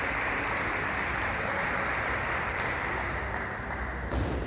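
Crowd in a large hall applauding after a point, a dense steady clapping that dies down about three and a half seconds in, with a single thump shortly after.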